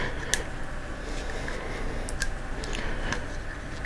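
A few faint, scattered clicks and taps of fingers handling a bare laptop-size hard drive and its metal casing.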